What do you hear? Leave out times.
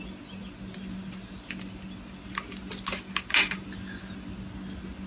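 Scattered light clicks and plastic snaps as cooled, leftover HDPE is picked and peeled off the heating tools.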